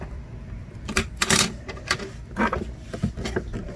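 Plastic Lego bricks clicking and clattering as they are handled and sorted: a scatter of short, sharp clicks, with a louder cluster a little under one and a half seconds in.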